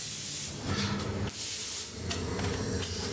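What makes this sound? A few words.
hiss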